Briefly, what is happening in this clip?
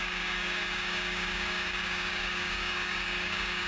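Rotax engine and propeller of a powered parachute running steadily in flight.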